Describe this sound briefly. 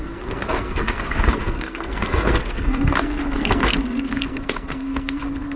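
Kick scooter rolling over a rough, stony path: scattered knocks and rattles as the wheels hit sharp stones, over a low rumble.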